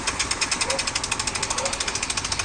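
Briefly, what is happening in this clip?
Small Bing toy steam engine running with a fast, even ticking beat, kept going by the steam pressure left in its boiler after the burner has been taken out.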